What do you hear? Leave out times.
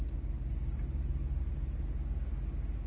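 A steady low mechanical hum inside a camper van's cabin, with an even drone over it.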